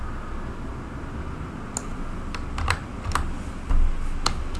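Scattered sharp clicks from a computer keyboard and mouse being worked, about seven of them starting about two seconds in, over a faint low hum.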